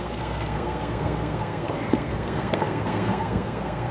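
Steady low background hum, with a few faint clicks of a steel spoon against a plastic tub as soft palm-fruit pulp is scooped out, about two seconds in and again shortly after.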